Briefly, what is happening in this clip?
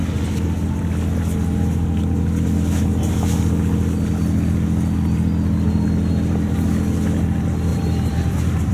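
Crawler crane's engine running loud and steady under load as the grab hoists scrap iron.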